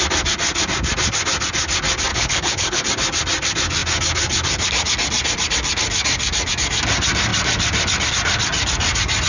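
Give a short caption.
Hand sanding of cured body filler on a car's steel body panels with a sanding sponge and sandpaper, in rapid back-and-forth strokes.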